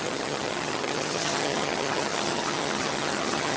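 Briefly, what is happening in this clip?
Steady, even rush of falling water, with no breaks, drops or rumbles.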